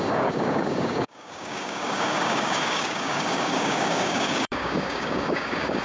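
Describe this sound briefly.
Sea waves breaking and surging against rocks and concrete breakwater blocks, with wind buffeting the microphone.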